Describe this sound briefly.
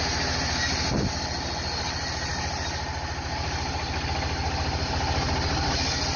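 Sawmill band saw running steadily while its blade cuts through a mahogany log, with a constant low machine hum under the sawing noise and a few faint knocks.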